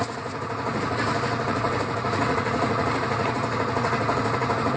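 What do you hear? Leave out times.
A small handheld electric tool running steadily as it carves polystyrene foam.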